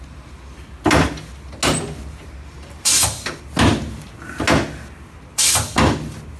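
Sections of a chiropractic drop table snapping down under hand thrusts on the back during an adjustment: eight sharp clacks, about one a second, starting nearly a second in.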